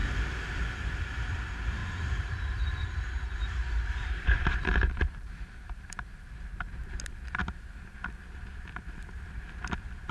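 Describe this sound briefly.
Wind buffeting a GoPro camera's microphone during a run down a snowy slope, a steady low rumble with the hiss of snow sliding beneath the rider.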